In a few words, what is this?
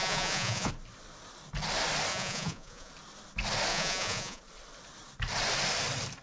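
carpet rake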